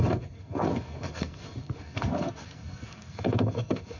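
Knocks and rustling from handling in a car interior: a sharp knock near the start, then a quick cluster of wooden knocks about three and a half seconds in as pine boards are set down on the bare metal floor pan.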